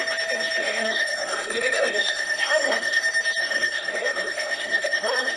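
Weather alert receivers sounding a Flash Flood Warning activation: a steady high-pitched alert tone, with radio voice audio mixed underneath.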